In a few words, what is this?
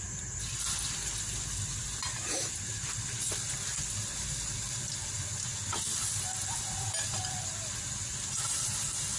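frying food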